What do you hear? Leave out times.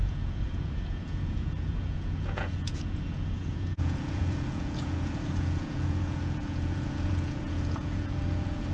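Steady low engine drone from a boat, with scattered sharp knocks and clatter of fishing gear being handled on the boat's deck.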